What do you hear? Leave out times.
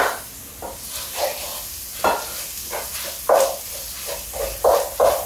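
A wooden spoon scrapes and knocks against a frying pan as an egg omelette is pushed around and slid out onto a plate. The sound is a string of short, irregular scrapes and taps.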